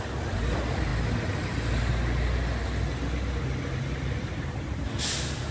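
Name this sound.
road traffic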